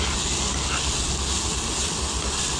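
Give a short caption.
Chorizo and onion sizzling steadily as they fry in a small pan on a gas camping stove, with scattered clicks of metal tongs turning the pieces against the pan.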